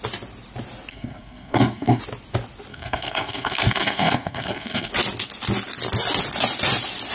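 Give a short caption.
A cardboard box being opened by hand.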